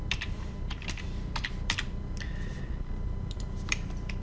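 Typing on a computer keyboard: a word is keyed in as a run of irregular, sharp keystroke clicks, over a steady low hum.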